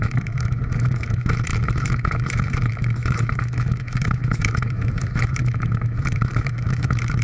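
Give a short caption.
Mountain bike riding down a dirt and stony forest trail, heard from a handlebar-mounted action camera.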